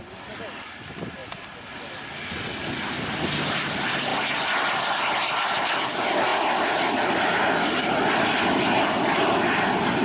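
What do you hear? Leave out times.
Twin turbofan engines of a Cessna Citation CJ3 business jet at take-off power as it rolls and climbs away.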